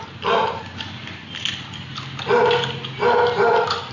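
A dog barking in short single barks: one about half a second in, then three more in quick succession a little past the middle.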